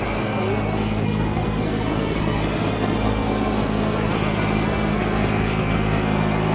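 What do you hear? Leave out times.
Solis tractor's diesel engine idling with a steady, unchanging note.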